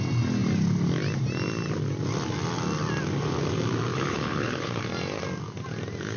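Dirt-bike engines revving up and down at low speed as riders work through a rough rocky trail section, with a rise in revs about half a second in.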